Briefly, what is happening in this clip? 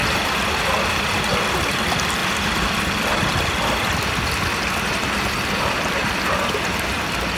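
Steady rushing of a swollen, fast-flowing river, mixed with low street traffic noise from a slow-moving van.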